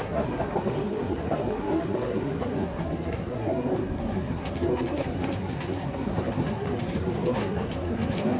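Passenger train running along the track, a steady low rumble of wheels on rail with faint clicks, heard from aboard the carriage.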